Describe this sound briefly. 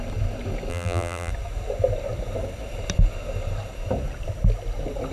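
Muffled underwater sound picked up through an action camera's waterproof housing: water sloshing and gurgling just below the surface in recurring swells, with a few sharp clicks or knocks.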